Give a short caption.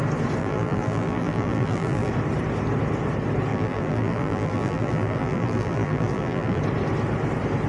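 Ship's engine and machinery running with a steady low drone.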